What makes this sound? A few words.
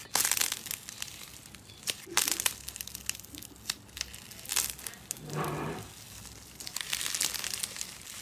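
slime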